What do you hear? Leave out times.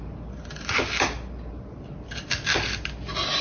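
Kitchen knife slicing a green bell pepper into strips on a plastic cutting board: several separate cuts, each a short crisp crunch through the pepper ending in a tap on the board.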